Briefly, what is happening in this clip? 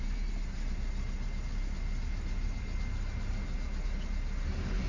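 Ashok Leyland sleeper bus engine and road noise heard from inside the driver's cabin, a steady low drone.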